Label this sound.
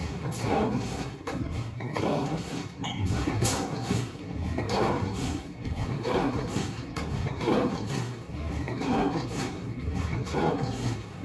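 stationary engine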